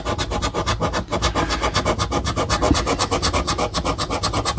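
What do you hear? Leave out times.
Scratch card's silver latex coating being scratched off in quick, even back-and-forth strokes, a steady rapid rasping.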